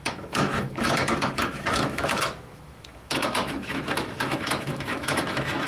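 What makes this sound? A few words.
thumbscrew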